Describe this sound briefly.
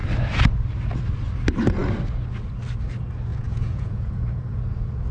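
Steady low rumble of wind on the microphone, with scattered rustles, scrapes and clicks from the camera being handled, a body settling into a plastic chair and a work glove being pulled off.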